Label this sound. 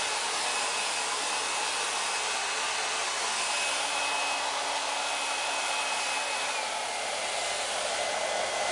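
hair dryer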